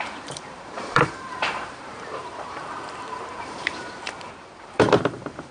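Handling knocks while burger patties are shaped and laid out: one sharp knock about half a second in, a couple of lighter taps, then a quick cluster of clatters about four and a half seconds in, from a china plate, wooden cutting board and wire grill basket being handled on a table.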